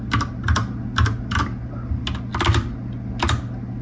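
Computer keyboard keys pressed one at a time, slowly and unevenly: about nine keystrokes of one-handed typing while signing in. A faint steady low hum runs beneath.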